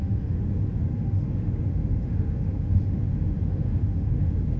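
Steady low rumble of cabin noise inside a Boeing 737-300 descending on approach: engine and airflow noise heard through the fuselage.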